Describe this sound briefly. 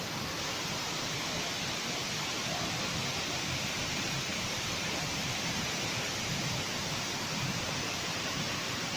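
Waterfall: water pouring over a stepped stone weir and splashing onto the rocks below, a steady rush that stays the same throughout.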